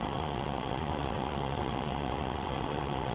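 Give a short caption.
Caterpillar C9 ACERT diesel and ZF automatic transmission of a 2004 Neoplan AN459 articulated transit bus, heard from inside near the back while the bus is driving, running steadily.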